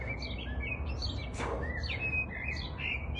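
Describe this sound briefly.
Small birds chirping and singing in short whistled phrases.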